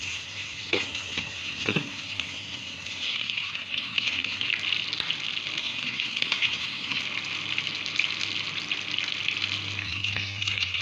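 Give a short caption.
A pot of water with fish pieces heating on an induction hob and coming to the boil: a steady hissing and bubbling over a low hum.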